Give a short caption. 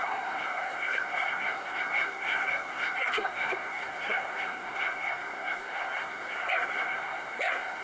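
Crested auklets calling close up over a dense chorus of a colony.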